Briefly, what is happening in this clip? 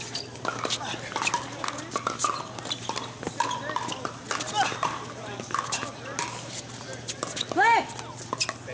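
Pickleball rally: repeated sharp pocks of hard paddles striking a plastic ball at irregular intervals, with voices in the background and a low steady hum.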